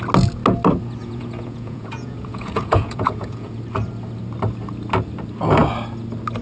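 Sharp clicks and knocks as a hooked largemouth bass is lipped from the water and handled against a kayak, with rod, lure and hull tapping together; the loudest cluster is in the first second, a few more knocks follow, and a brief rustle or splash comes near the end. A steady low hum runs underneath.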